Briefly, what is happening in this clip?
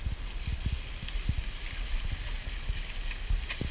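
Ride noise from a camera on a cyclocross bike on a dirt track: tyres rolling over the dirt, with irregular knocks and thuds as the bike jolts over bumps and a steady rumble of wind on the microphone.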